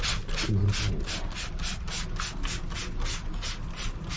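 Fast rhythmic scraping, about four even strokes a second, which cuts off abruptly near the end.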